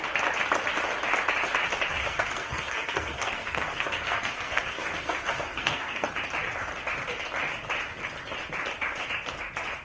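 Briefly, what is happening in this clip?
Theatre audience applauding at a curtain call.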